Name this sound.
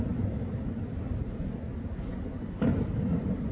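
fireworks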